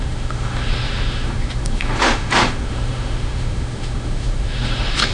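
Hand embroidery on felt: needle and thread being drawn through the felt, with two sharp clicks a little over two seconds in, over a steady low hum.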